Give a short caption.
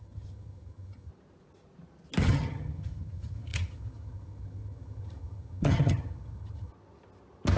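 Kitchen cabinet doors and drawers being opened and shut by hand, each closing a sharp thunk. One softer knock comes first.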